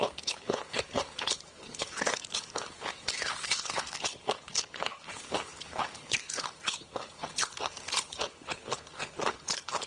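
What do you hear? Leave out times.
Close-miked eating.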